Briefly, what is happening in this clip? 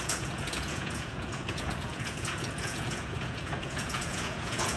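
Heavy rain mixed with hail pelting a wooden deck and railing: a dense, steady patter studded with many sharp clicks of hailstones striking the boards, over a steady low rumble.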